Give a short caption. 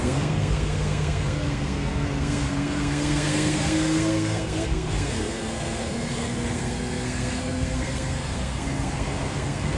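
BMW E36 320i's 2.0-litre straight-six with a loud exhaust, heard from inside the cabin while driving. The revs climb under throttle and fall back several times, with a rush of noise during the harder pulls.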